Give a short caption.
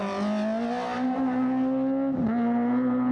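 Slalom rally cars' engines revving hard, the pitch repeatedly climbing under acceleration and falling away as the cars brake and change gear between the cones.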